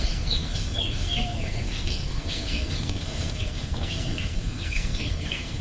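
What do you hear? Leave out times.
Small birds chirping, many short, quickly falling calls in a steady stream, over a low outdoor rumble.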